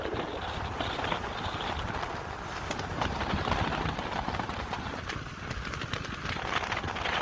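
A car driving along a road, with tyre and road rumble and wind buffeting the microphone in crackling gusts.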